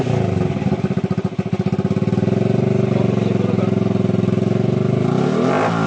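Honda TMX 125 Alpha's single-cylinder four-stroke engine running through a straight-through SC Project-style aftermarket canister on a 51 mm elbow. It idles with an uneven pulsing beat about half a second in, and the revs rise and fall in short blips near the end.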